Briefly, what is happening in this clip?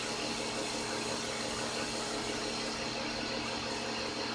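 The pump of a homemade foaming car-wash system running steadily, a constant motor hum with a water hiss over it.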